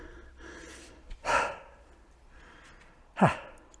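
A person's breathy sigh, then about two seconds later a short grunt that falls sharply in pitch.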